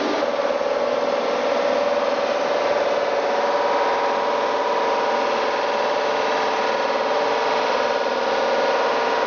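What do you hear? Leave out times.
Automatic polishing machine's buffing wheels running against a bent metal tube: a steady rushing rub with a machine whine.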